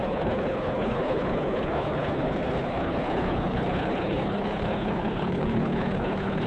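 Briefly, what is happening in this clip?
Racing kart engine heard on board, loud.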